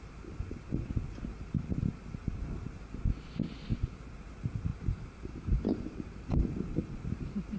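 Irregular soft low thumps and knocks, with one sharp click about two-thirds of the way through.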